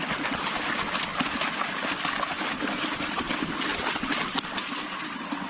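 Stream water rushing and splashing over a hiking boot held in a small rocky cascade, washing red mud off it.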